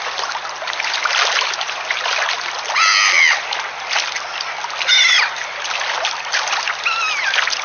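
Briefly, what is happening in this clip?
Waves splashing and washing, with many short sharp splashes. Seagulls call now and then over it.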